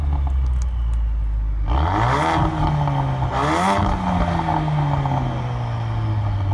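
Ford Focus RS Mk3's 2.3-litre turbocharged four-cylinder engine heard at the exhaust, idling and then revved twice, about a second and a half apart, before the revs ease slowly back down to idle.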